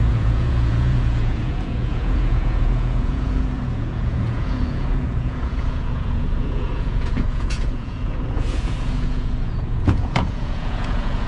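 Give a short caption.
Truck tractor unit's diesel engine running steadily.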